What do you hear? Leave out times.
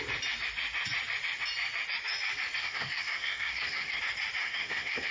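Sound-fitted H0e narrow-gauge steam locomotive model.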